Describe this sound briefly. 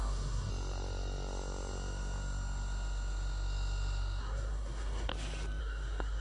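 Sharper Image compact percussion massage gun running with a steady low drone.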